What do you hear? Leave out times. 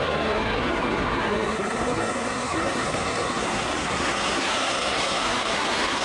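River water rushing steadily over a low concrete weir and down its sloped spillway, a constant even rush.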